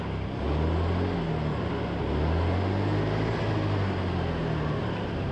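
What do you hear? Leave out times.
Honda Vario 110 carburetted scooter's single-cylinder four-stroke engine running.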